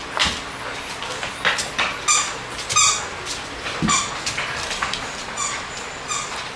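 Golden retriever puppies at play giving a string of short, high-pitched, squeaky yips, starting about two and a half seconds in, with a few light knocks and scuffles before them.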